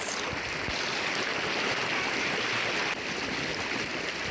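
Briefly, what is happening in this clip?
River water flowing steadily.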